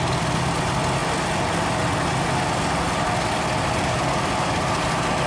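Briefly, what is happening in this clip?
International 1256's turbocharged six-cylinder diesel engine idling steadily.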